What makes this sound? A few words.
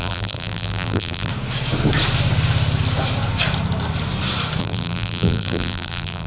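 shovel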